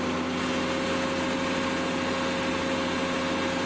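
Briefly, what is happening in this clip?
Komatsu PC200-8MO excavator's diesel engine running steadily while its blow-by (crankcase) pressure is read on a water U-tube manometer.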